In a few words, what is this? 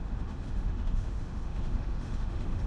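bus engine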